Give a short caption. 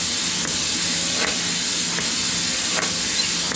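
A faint low hum with a few small clicks.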